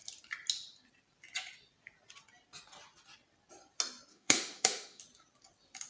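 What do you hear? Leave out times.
Eggs being cracked open over a plastic tub: sharp taps of shell against the rim or a fork, in short groups of two or three, repeated several times with small clicks between.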